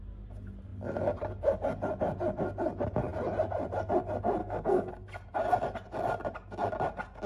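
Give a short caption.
Hands rubbing and squeezing a filled latex balloon: fingers stroking the rubber skin in quick, dense rubbing strokes.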